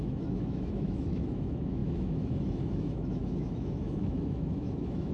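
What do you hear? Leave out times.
Steady road and engine noise inside a car's cabin at highway speed on a snow-covered road, a continuous low rumble that holds level throughout.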